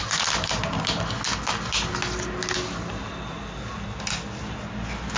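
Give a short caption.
Light clicks and taps of small tools and plastic or metal phone parts being handled.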